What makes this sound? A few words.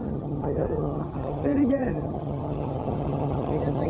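voices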